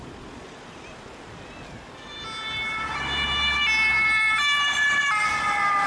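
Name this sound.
siren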